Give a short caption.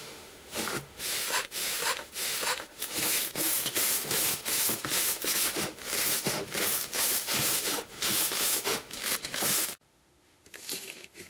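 Hands squeezing and kneading slime, with dense crackling and popping of trapped air.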